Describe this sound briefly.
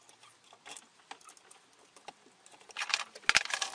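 Small metal parts of an ignition coil and stator plate are handled, giving scattered clicks and knocks.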